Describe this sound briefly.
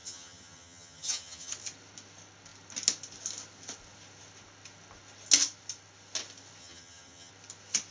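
Irregular sharp taps and crinkles, about seven in all, as card curtains are pressed and stuck with sticky tape inside a wrapping-paper-covered cardboard box.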